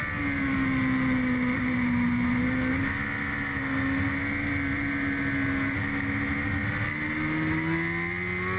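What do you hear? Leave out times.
Onboard sound of a motorcycle engine at high revs on a race track, over steady wind rush.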